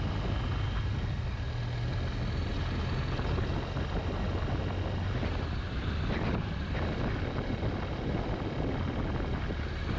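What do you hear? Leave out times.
Motorcycle on the move at road speed: a steady engine drone under heavy wind rush on the microphone.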